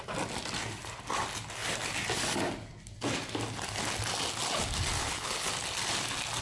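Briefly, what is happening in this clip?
Paper and plastic packaging handled by hand: a sealed cardboard box is opened and a product wrapped in a plastic bag is taken out.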